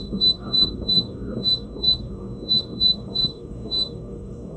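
Instant Pot electric pressure cooker's control panel beeping once for each button press, a string of short high beeps in quick runs with short pauses, as the cooking time is stepped up to 75 minutes on the meat/stew setting.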